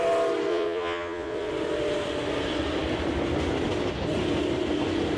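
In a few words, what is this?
steam locomotive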